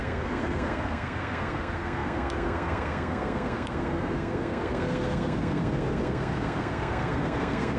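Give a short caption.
Airbus A350-900's Rolls-Royce Trent XWB turbofan engines at takeoff thrust, a steady deep jet rumble.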